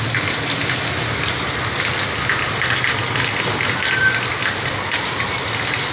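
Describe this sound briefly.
Steady rain falling on a wet concrete rooftop, with many separate drop hits close by over an even hiss.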